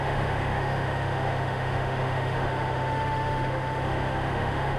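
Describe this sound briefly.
2017 Yamaha Grizzly 700 ATV's single-cylinder engine pulling away and fading into the distance.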